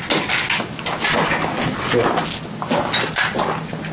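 A jammed semi-automatic pistol being handled to clear it: a few separate sharp clicks and knocks as the slide is pulled back.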